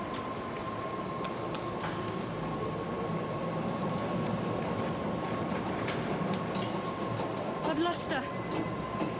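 Docklands Light Railway train running at a station platform: a steady high whine over a constant rumble, with a faint tone rising in the middle as the train moves off.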